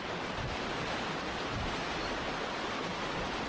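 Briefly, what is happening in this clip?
Outdoor wind and water noise.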